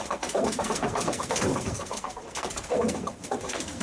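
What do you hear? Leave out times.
The wooden gearing and camshaft of a hemp-beating windmill turning slowly, with irregular knocks and low creaking moans.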